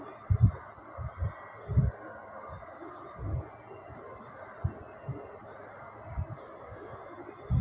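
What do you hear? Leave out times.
Salted, sliced bitter gourd being squeezed and rubbed by hand in a bowl to press out its bitter water. Soft, irregular low thumps of handling run over a steady background hiss.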